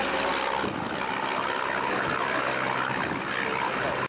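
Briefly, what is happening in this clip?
A de Havilland Tiger Moth biplane flying past, its propeller and four-cylinder inline engine running steadily.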